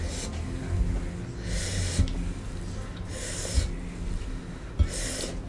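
A person's airy breaths, four of them about a second and a half apart.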